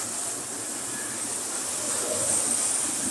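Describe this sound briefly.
Roadside traffic noise from motorcycles and cars, a steady wash of sound with a high hiss over it.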